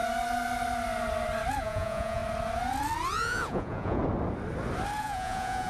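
Brushless motors and propellers of a 4-inch FPV freestyle quadcopter whining, the pitch swelling as the throttle is pushed up to a sharp peak about three and a half seconds in. The whine then drops away into a whoosh of air as the throttle is chopped through a flip or roll, and picks up again steadier, wavering with small throttle blips.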